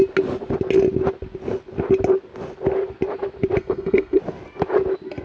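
Handling noise as a foam windscreen is worked onto the head of a BM800 condenser microphone: irregular rubbing, scraping and knocking, over a steady hum.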